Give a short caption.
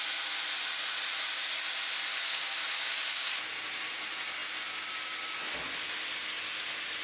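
Sawmill band saw and log carriage running, a steady hiss of the blade cutting through a log over a continuous machine hum. The sound shifts abruptly in level and tone a few times.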